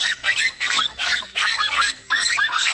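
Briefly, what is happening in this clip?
Dogs barking rapidly and without pause, the barks overlapping, with a few higher yelps mixed in.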